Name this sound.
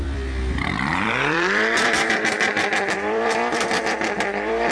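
car engine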